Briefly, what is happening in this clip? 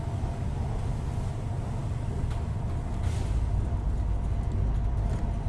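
Interior of a bus on the move: the engine's low, steady rumble.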